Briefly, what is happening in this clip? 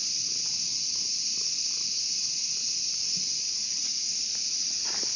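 A steady, high-pitched chorus of summer insects buzzing without a break.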